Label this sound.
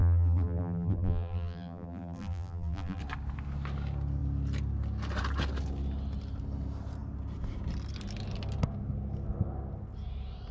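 footsteps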